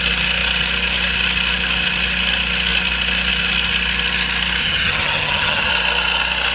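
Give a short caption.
Small four-stroke engine with a GEET fuel processor, running steadily at idle on propane.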